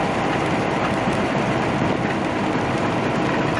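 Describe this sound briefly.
Steady drone inside a semi-truck's cab as it drives: the diesel engine running with tyre noise from the wet pavement.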